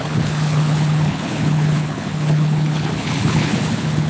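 Wind buffeting the microphone outdoors, over a steady low hum that cuts out and returns every second or so.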